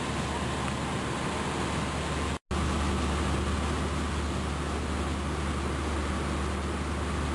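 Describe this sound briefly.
Water jetting from a broken fire hydrant in a tall column and splashing down, a steady rushing noise throughout.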